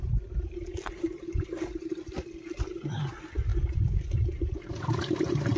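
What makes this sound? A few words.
stream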